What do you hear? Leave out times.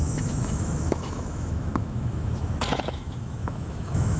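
Tennis ball knocks off rackets and bounces on a hard court.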